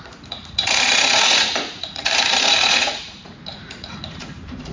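Two bursts of hiss, each about a second long, one about a second in and the other just after two seconds in, with faint clicks of metal parts being handled around them.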